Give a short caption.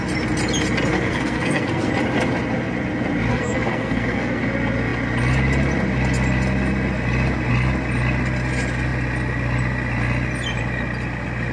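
Heavy diesel machinery working.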